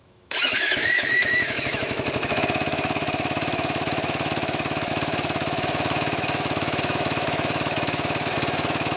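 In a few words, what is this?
motorcycle engine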